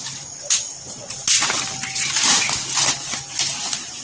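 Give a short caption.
Dry branches and twigs snapping and cracking as they are broken and pulled out of a brush pile, with rustling of dry leaves between the cracks. The cracks come at irregular intervals.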